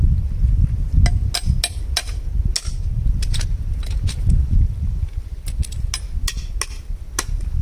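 Metal blade knocking and chipping at rock oysters to prise them off the shore rocks: sharp, irregular taps, about two a second. A low wind rumble sits underneath.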